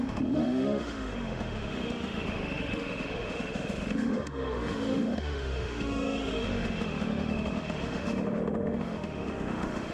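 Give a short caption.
Off-road dirt bike engine running under throttle over a rough trail.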